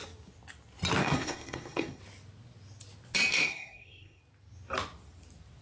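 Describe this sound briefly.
Scattered clinks and scrapes of a cat's food dish being handled.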